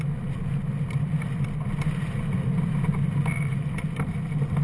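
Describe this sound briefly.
Rushing airflow buffeting a hang glider–mounted camera in flight: a steady low rumble.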